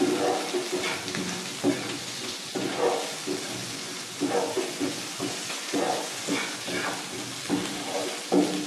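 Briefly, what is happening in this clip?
Cubed boiled potatoes sizzling in hot oil in a nonstick frying pan.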